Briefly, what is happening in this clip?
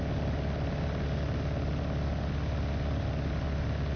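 Small propeller aircraft's engine running steadily, heard on board.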